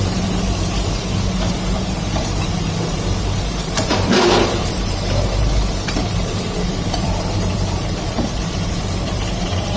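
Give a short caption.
A few soft knocks and clatters as surmai (kingfish) steaks are laid into a kadhai of fried masala.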